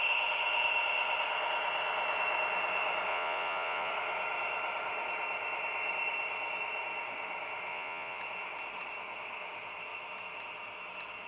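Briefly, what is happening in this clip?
Sound decoder of an HO-scale Atlas GP40-2W model diesel locomotive playing its diesel engine sound through a small speaker.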